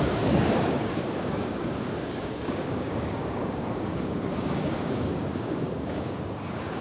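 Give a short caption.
Small Gulf of Mexico waves breaking and washing up the sand.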